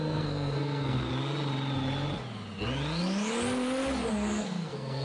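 Engine of a lifted, mud-covered Jeep Cherokee off-road 4x4 running under load as it churns through mud. It drops briefly about two and a half seconds in, then revs up and falls back, with a rising whine.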